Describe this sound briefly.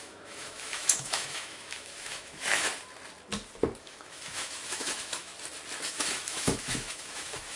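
Bubble wrap and plastic bag packaging crinkling and rustling as it is handled and peeled off hardback books.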